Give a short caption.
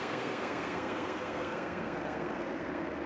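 Ship-launched missile's rocket motor firing.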